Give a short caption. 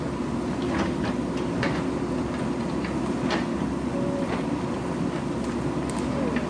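JCB backhoe loader's diesel engine running steadily under load as the backhoe arm digs, with scattered knocks and clanks of the bucket working in rock and dirt.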